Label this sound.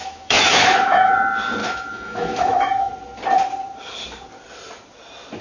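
barbell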